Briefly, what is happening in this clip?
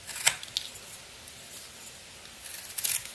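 Small pocket-knife blade slicing shavings off a carved wooden blank: a series of short, crisp cutting strokes at irregular intervals, with a couple of brief pauses between runs of cuts.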